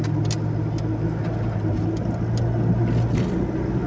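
Steady low hum of a car's engine and tyres on the road, heard from inside the cabin while driving.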